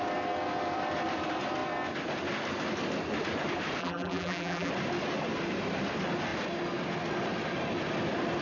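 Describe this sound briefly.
Norfolk Southern diesel freight locomotive sounding its horn as it passes close by.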